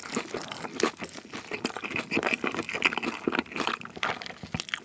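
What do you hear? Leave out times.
Close-miked eating of a sauced fried-chicken drumstick.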